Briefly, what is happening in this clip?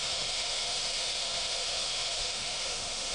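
Broad beans, potato and freshly added tomato pieces sizzling steadily in hot oil in a cooking pot.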